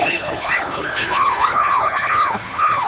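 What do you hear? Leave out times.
A crowd of young children shouting and calling out all at once.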